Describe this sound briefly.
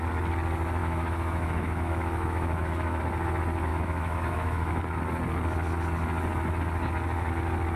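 Passenger ferry's engine running steadily under way, a deep even drone with a hiss of wash and wind over it.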